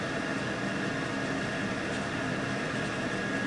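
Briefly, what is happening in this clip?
Steady whirring hum of a running kitchen appliance's fan, with a thin high whine held steady over it.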